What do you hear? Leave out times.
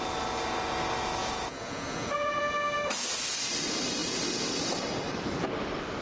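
Kintetsu 3200 series electric train running past.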